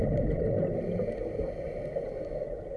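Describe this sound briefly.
Scuba diver breathing through a regulator, picked up underwater by a camera in its housing.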